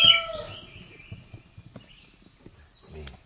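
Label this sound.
clicks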